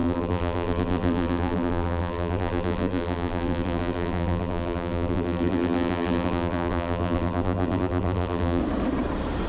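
Mixed freight cars of a long manifest train passing close by at about 49 mph: a loud, steady rumble of steel wheels running on the rails.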